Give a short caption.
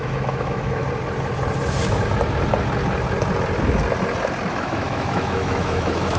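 Ford 7.3 Powerstroke turbodiesel V8 running at low revs with a steady low-pitched rumble as the truck creeps forward, on its first run with a newly fitted KC38R turbocharger.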